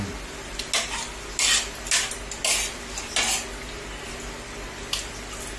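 Metal fork and spoon clinking and scraping against a ceramic plate as food is scooped up, with about six sharp clicks at uneven intervals.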